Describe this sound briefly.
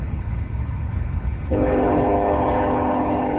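A locomotive horn sounds.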